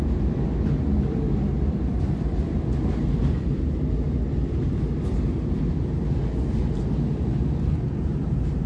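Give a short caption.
Steady low rumble of a SEPTA Market-Frankford Line train running on elevated track, heard from inside the car.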